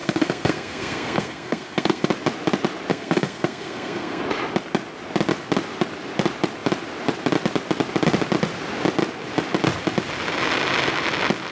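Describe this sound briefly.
Aerial firework shells bursting overhead.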